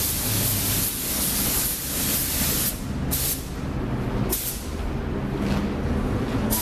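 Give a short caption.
Compressed-air paint spray gun spraying paint in a steady, loud hiss.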